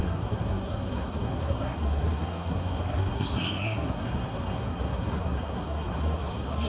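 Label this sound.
bird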